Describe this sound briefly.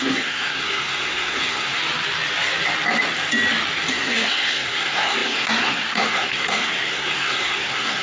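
Jute leaves sizzling steadily in hot oil in a kadai as they are sautéed with salt and turmeric, with a spatula scraping and knocking against the pan as they are stirred.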